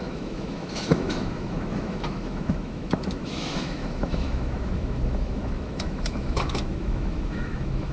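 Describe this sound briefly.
Bicycle rolling over brick paving.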